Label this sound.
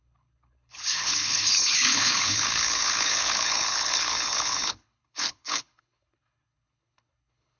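impact driver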